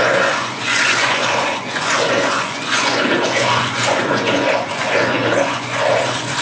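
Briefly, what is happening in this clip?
Hand blender puréeing boiled wheat in a pot.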